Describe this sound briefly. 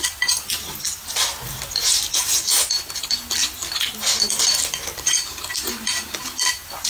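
Wooden chopsticks repeatedly clicking and scraping against a plate as food is picked up, many short sharp clicks throughout.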